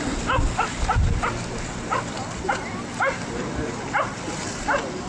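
A dog barking: a string of about nine short barks, irregularly spaced. A couple of low thumps fall in the first second or so.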